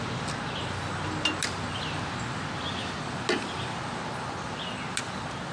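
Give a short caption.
Wire cutters snipping through melted tractor wiring.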